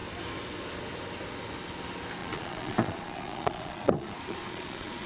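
Steady hum and hiss of running HVAC air-handling equipment, with several sharp knocks scattered through the middle and latter part.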